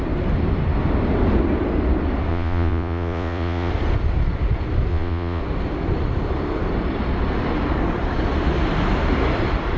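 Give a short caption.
Jet roar of an Airbus A330-300's two GE CF6-80E1 turbofans at take-off thrust as the airliner rolls down the runway, lifts off and climbs away. It is a loud, steady roar with a faint high whine running through it.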